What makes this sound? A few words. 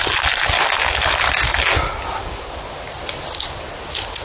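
plastic bag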